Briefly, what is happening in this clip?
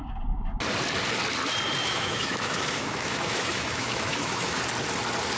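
Underwater wet stick welding heard through water.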